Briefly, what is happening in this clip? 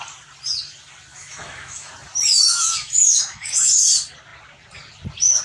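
Young macaque giving high, shrill squealing cries.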